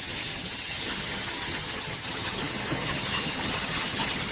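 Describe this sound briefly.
Steam train pulling away with a loud, steady, high hiss.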